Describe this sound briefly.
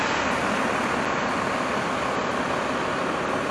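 Rushing floodwater from a burst water main streaming over the street, with a fire engine's pump motor running steadily underneath.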